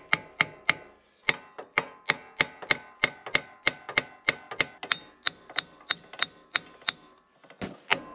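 Hammer blows on the New Holland H6750 disc mower's gearbox and drive module, about three a second, each with a short metallic ring. The blows stop briefly near the end, then start again.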